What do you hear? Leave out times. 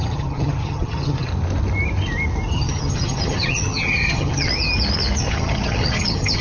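Small birds singing outdoors.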